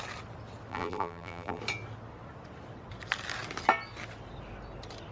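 Protective plastic wrap and tape rustling and tearing in irregular bursts as they are pulled off a new catalytic converter exhaust pipe, with a sharp clink of the metal pipe about four seconds in.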